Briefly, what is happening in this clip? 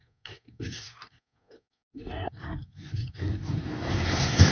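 Board and backing panel being fitted by hand into a wooden picture frame: a long stretch of rubbing and sliding with sharp clicks and knocks.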